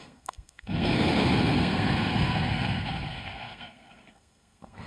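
A long, audible deep exhale lasting about three seconds, then a fainter breath near the end.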